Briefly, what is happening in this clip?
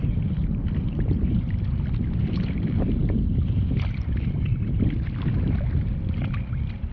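Wind buffeting the microphone at the water's surface, a steady low rumble, with choppy waves lapping and splashing against the camera in short irregular bursts.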